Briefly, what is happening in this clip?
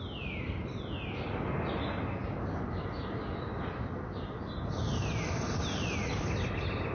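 A songbird calling repeatedly, each note a short whistle sliding down in pitch, given in quick runs of three or four, over steady outdoor background noise.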